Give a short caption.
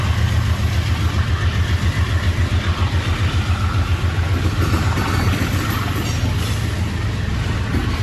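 Freight diesel locomotives passing at close range, their engines running with a loud, deep, pulsing drone.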